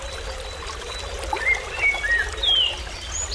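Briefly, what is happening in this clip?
Outdoor ambience: a steady hiss of background noise.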